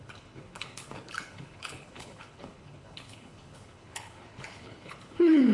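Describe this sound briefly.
Close-up eating sounds: a run of small wet mouth clicks and soft crunches from chewing fried food.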